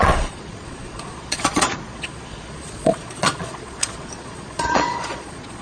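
Tableware being set down one piece after another on a wooden camp table: a plate, a stainless steel tumbler, a beer can and a glass bottle. A string of separate knocks and clinks, one with a short ringing tone about five seconds in.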